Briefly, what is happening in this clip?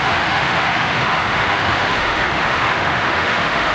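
Ballast hopper cars rolling slowly past while dumping crushed-rock ballast from their bottom gates onto the track: a steady rushing hiss of falling rock over the rolling of the steel wheels.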